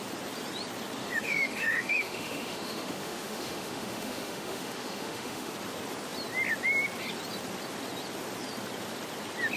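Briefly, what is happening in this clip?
Steady rush of a rocky stream.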